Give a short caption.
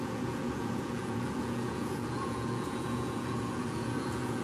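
Steady low machine hum with a hiss underneath.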